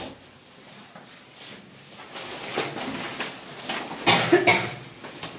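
Whiteboard marker strokes as words are written, with a cough about four seconds in, the loudest sound.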